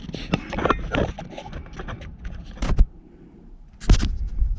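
Scattered clicks, taps and scrapes of metal parts being handled on a tractor engine, then a short lull about three seconds in and a loud knock about a second later.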